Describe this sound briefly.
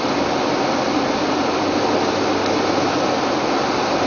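Steady engine and tyre noise inside the cabin of a vehicle driving on a snow-covered highway.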